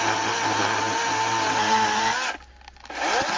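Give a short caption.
Chainsaw cutting through a tree stump and its roots at ground level, the chain running into the soil beside it, which dulls the chain.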